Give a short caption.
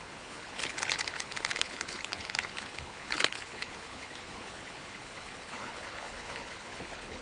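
Steady rushing hiss of running water, like a nearby stream.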